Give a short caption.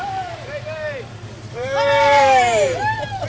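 V8 cars rumbling as they drive slowly past.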